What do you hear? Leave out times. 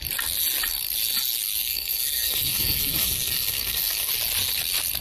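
Spinning reel's drag and gears working while a hooked bass pulls against a loosely set drag, with clicks of the reel mechanism. Hand and clothing brush close to the microphone.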